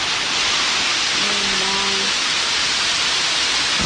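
Man-made waterfall pouring over rock into a pool: a steady, even rushing of falling water. A short held tone sounds over it about one and a half seconds in, and a brief low bump comes just before the end.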